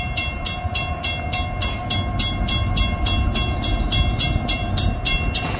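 Railroad grade-crossing warning bell ringing in quick, even strikes, a little over four a second, over a low rumble. It is the signal that the crossing has been activated for an approaching train.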